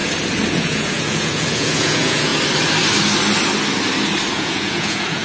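Traffic on a rain-soaked street: a vehicle drives past, its tyres hissing on the wet road over a low engine hum. The hiss swells about two and a half to three and a half seconds in, then fades.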